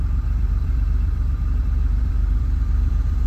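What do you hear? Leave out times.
1989 Porsche 964 Carrera 4's air-cooled 3.6-litre flat-six idling steadily just after a cold start, with a steady whine over its low rumble.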